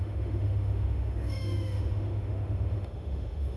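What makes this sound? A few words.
cat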